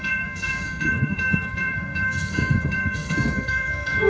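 Grade-crossing warning bells ringing with an even beat, under the low rumble of an approaching Amtrak Cascades Talgo passenger train that grows from about a second in. Near the end, the locomotive's horn starts to blow loudly.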